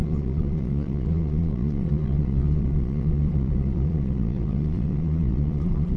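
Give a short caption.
Steady cabin drone of an Airbus A321 taxiing on its jet engines, heard from a window seat over the wing: a constant low hum with an even tone and no change in power.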